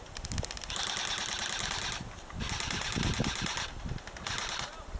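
Airsoft rifle firing on full auto in four bursts of rapid clicks, the two middle bursts each lasting over a second.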